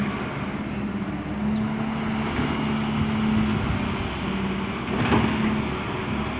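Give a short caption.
Wheeled excavator's diesel engine running steadily while digging, with a few sharp knocks.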